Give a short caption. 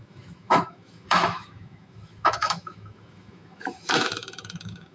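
Plastic baby-bottle nipples and caps being set one by one into the plastic rack of a Beurer steam sterilizer.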